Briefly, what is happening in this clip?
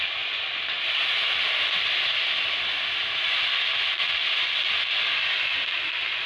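Chicken frying in a pan over an open wood fire.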